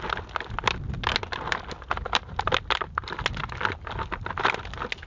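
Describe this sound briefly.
Wood campfire crackling with many irregular sharp pops, alongside the crinkle of a plastic package as fresh tortellini are tipped into a pot.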